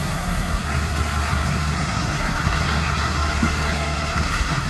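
School bus engines idling at the curb, a steady low engine hum.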